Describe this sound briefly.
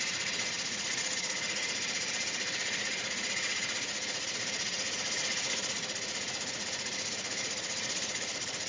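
Sandpaper pressed against a wooden goblet stem spinning on a wood lathe: a steady, loud, hissing scratch with a fast even flutter.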